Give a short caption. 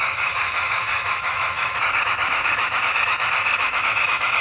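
Onboard sound system of an N-scale USRA Pacific steam locomotive model, playing steam locomotive sounds through its small speaker as it runs: mostly a steady hiss.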